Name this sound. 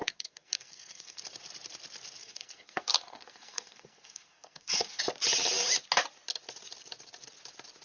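cordless drill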